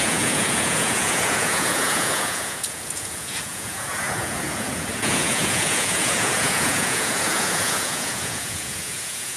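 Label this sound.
surf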